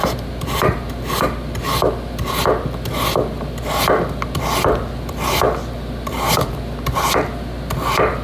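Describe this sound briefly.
Kitchen knife chopping a peeled potato on a wooden cutting board.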